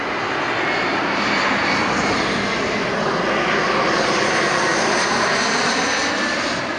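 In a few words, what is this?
jet airliner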